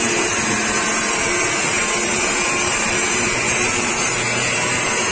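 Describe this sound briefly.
Electric angle grinder with a cut-off disc cutting through the rim of a steel oil drum: a steady, loud, high whine of the disc grinding metal.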